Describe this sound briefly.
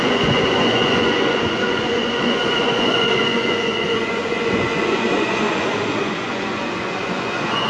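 New York City subway train arriving on the near track and slowing alongside the platform.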